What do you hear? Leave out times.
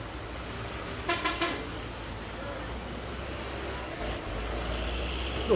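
Road traffic: vehicle engines running.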